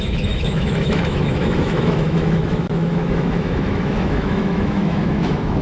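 Heritage tram running along its rails, a steady loud rumble with a low hum.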